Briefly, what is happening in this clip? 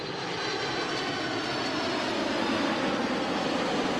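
Boeing 747-400F on final approach, its four turbofan engines growing steadily louder as it comes in low.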